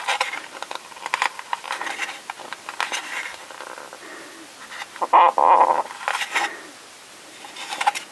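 Fingertips and a fingernail rubbing and pressing a paper sticker flat onto a small plastic toy display counter to work out an air bubble: soft scratches and light taps, with a louder cluster of clicks and rubbing about five seconds in.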